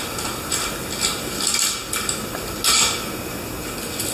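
Paper wrapper of a sterile glove pack crinkling in a few short bursts as it is unfolded, heard through a laptop's speaker.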